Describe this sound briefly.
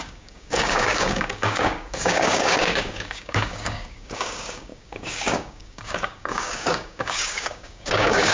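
Rustling of a delivery bag and the clatter of plastic, film-sealed meal trays being lifted out and set down on a countertop, in irregular bursts with occasional thunks.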